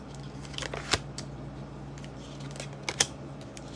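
Tarot cards being drawn from the deck and laid on a glass tabletop: a scattering of sharp clicks and taps, the loudest about a second in and just after three seconds, over a low steady hum.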